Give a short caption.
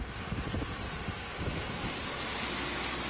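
Wind buffeting the phone's microphone over a steady rush of water and traffic on a flooded road, with a box truck driving through the floodwater close by.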